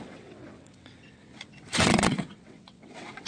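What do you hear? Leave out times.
Losi 5IVE-T 1/5-scale RC truck's small two-stroke gas engine being pull-started.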